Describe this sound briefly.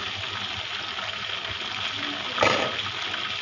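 Chicken drumsticks deep-frying in hot oil in a wok.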